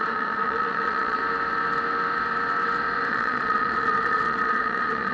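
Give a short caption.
Ski-Doo snowmobile engine running at a steady cruising speed, heard from on board the moving sled. The pitch holds level throughout, with no revving or easing off.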